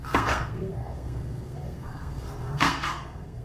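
Kitchen knife chopping fresh ginger on a plastic cutting board: two short bursts of knife strikes, one under half a second in and one about two and a half seconds in.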